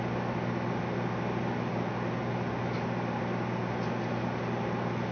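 Microwave oven running: a steady hum from the transformer and magnetron with the whir of its fan.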